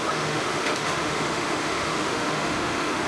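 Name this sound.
robot vacuum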